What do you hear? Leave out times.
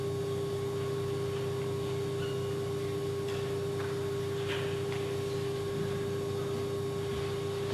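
A steady hum held at one pitch over a lower hum, with a few faint soft clicks scattered through it.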